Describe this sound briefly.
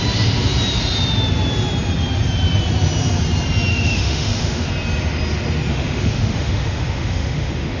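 Boeing 757-200 freighter's twin jet engines at takeoff thrust, a steady rumble with a high whine.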